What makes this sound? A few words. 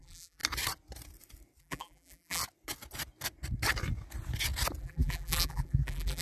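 cutting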